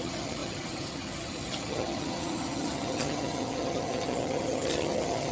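Automatic jumbo-roll shrink-wrapping and sealing machine running: a steady mechanical whir with light clicks every second or so. About two seconds in, a steady humming tone starts and carries on.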